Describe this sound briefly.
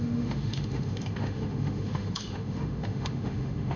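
Close-miked biting and chewing on whole shell-on prawns, with scattered sharp clicks and crackles of shell.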